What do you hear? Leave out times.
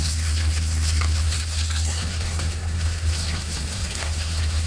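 Jets of a ground-level plaza fountain splashing and pattering onto wet paving stones, with a steady low rumble underneath.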